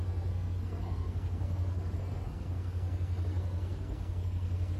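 Ferry's engines droning with a steady low hum, under the rushing hiss of the wake churning along the hull.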